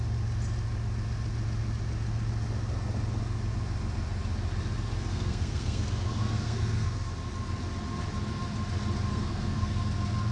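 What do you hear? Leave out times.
Norfolk Southern GE diesel locomotives, Dash 9-40Cs among them, passing with a steady deep engine rumble.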